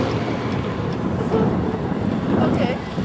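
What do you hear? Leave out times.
Wind buffeting the microphone, with indistinct voices talking in the background.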